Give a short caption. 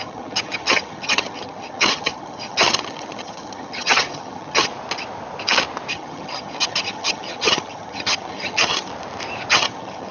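A knife scraped again and again down a ferrocerium rod (fire steel), about two dozen short rasping strikes at an uneven pace, throwing sparks to light a chapstick tinder.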